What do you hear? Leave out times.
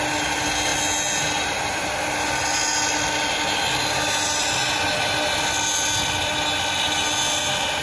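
High-speed router spindle of a CNC wood lathe carving a square wooden blank.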